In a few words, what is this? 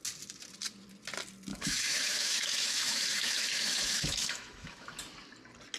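water tap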